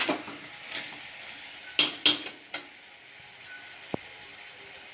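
A spatula stirring jackfruit pieces frying in masala in a metal pressure cooker, knocking against the pot with a few sharp clinks, loudest about two seconds in, over a low steady sizzle.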